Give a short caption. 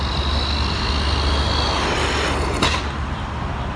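Battery-electric Arrma Raider RC buggy driving toward the microphone.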